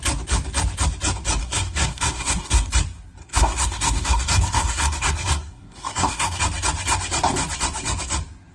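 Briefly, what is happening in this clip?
A frozen carrot being grated on a stainless steel hand grater into a ceramic bowl: rapid, rhythmic scraping strokes in runs.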